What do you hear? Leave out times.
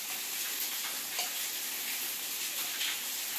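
Paniyaram sizzling steadily in a paniyaram pan on a gas stove, with a couple of light clicks as a wooden stick lifts the cooked dumplings out.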